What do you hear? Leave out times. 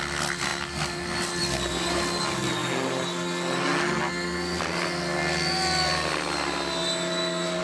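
Align T-Rex 700 radio-controlled helicopter flying aerobatics, its rotor and drive giving a steady whine whose pitch bends up and down through the manoeuvres.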